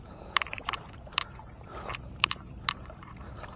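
A handful of sharp, irregular clicks from an Abu Garcia Revo SX baitcasting reel as a hooked hampala is played on the line, over a steady low rumble.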